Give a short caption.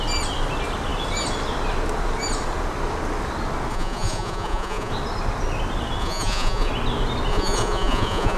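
Several birds singing, with short high chirps and brief warbled phrases repeating throughout, over a steady low rush of background noise.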